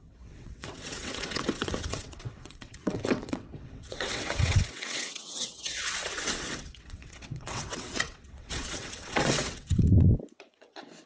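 Plastic takeout packaging crinkling and rustling as hands unpack a delivered meal in a clear plastic container. There are two dull bumps, one a little before halfway and one near the end.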